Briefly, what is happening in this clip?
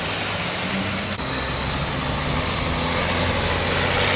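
Fire trucks driving past one after another, their diesel engines running steadily.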